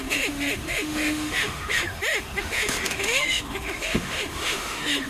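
Greater prairie chickens on a lek: a low, steady booming note held for over a second at the start and again from past halfway, over quick cackling calls at about four or five a second.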